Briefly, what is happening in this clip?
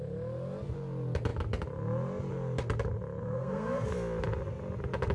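The turbocharged flat-four of a first-generation Subaru Impreza WRX STI is revved hard again and again while standing still, the revs climbing and dropping back in quick blips with sharp cracks from the exhaust.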